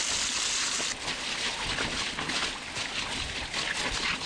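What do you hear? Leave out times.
Mountain bike being ridden through a rocky stream: a steady rush of splashing, sloshing water around the wheels, with scattered knocks of tyres and frame over stones.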